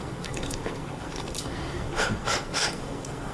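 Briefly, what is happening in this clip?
Close-miked mouth sounds of someone eating udon noodles. Soft hissy stretches come first.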